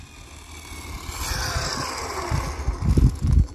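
Electric RC car, a stretched Traxxas Bandit on a 4S battery, driving back in: its motor whine falls in pitch as it slows, over a rising hiss. A few low rumbles come near the end.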